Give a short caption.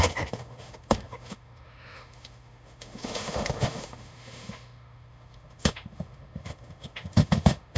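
Cardboard shipping box being opened by hand: packing tape slit and torn, flaps pulled and cardboard scraping and rustling, with irregular knocks and taps.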